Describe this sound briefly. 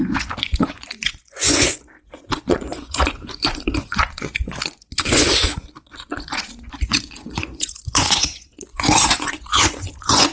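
Close-miked chewing and crunching of big mouthfuls of black bean sauce noodles and kimchi, a run of sharp, irregular crunches and wet bites.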